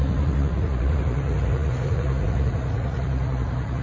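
An engine idling steadily: a low, even hum that starts abruptly.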